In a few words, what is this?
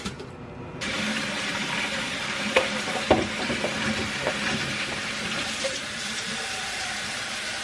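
faucet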